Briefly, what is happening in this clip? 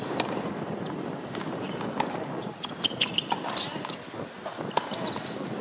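Tennis balls struck by rackets and bouncing on a hard court, irregular sharp pops over an outdoor background of voices talking.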